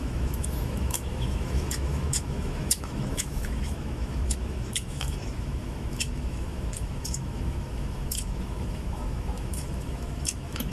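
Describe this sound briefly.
A spoon clicking and scraping against a plastic food container and a person chewing rice and squid, in scattered short clicks over a steady low hum.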